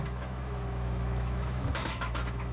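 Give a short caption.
ASV compact track loader's diesel engine running steadily while it works logs with its forks. Repeated sharp knocks and clatters sound over the engine as logs and steel bang together.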